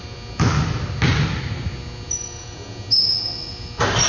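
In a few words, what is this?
basketball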